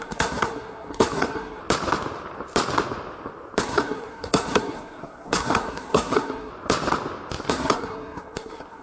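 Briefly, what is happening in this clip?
Surex Tornado Bomb 49-shot firework cake (SFC15491) firing its shots in steady succession.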